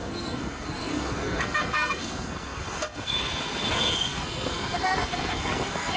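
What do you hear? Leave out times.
Road traffic heard from a moving two-wheeler, with a steady low rumble of wind and engine.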